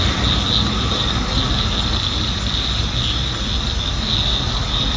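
Crickets chirping in a steady, pulsing high trill, over a low background rumble.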